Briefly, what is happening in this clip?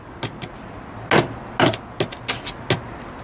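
Repeated sharp knocks of a hammer driving a knife blade down through a dry palm frond stem to split it lengthwise (batoning).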